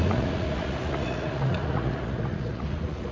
crossing the street with GPS phone, Aporee workshop
radio aporee sound tracks workshop GPS positioning walk part 4